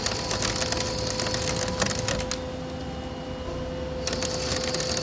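CNC lathe turning a workpiece under flood coolant: the insert cuts with a crackling, hissing chip sound over the machine's steady whine. The cutting noise stops for a second and a half in the middle, then resumes.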